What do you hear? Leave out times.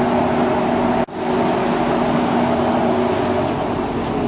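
Steady hum of a stationary passenger train's air-conditioning.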